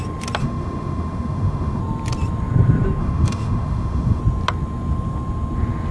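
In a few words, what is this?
camera shutter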